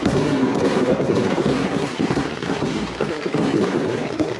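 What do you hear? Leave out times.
Funke Chrys-Rain Blue 100-shot, 30 mm firework battery: a short quiet fuse burn.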